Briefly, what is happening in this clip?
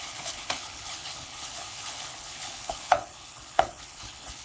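Food frying and sizzling in a hot pan while being stirred, with a utensil knocking and scraping against the pan at irregular intervals.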